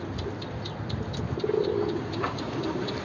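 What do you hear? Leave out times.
Pigeons cooing.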